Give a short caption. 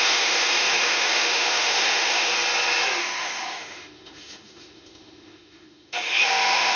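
Band saw running and cutting into a wooden board: a steady motor hum under the hiss and rasp of the blade in the wood.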